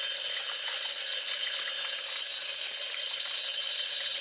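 Spin-cast deer feeder's motor spinning its plate and flinging corn: a steady rattling hiss of kernels striking and scattering, which stops near the end. It is a test cycle started from the feeder's test button, because the feeder will not throw on its timer.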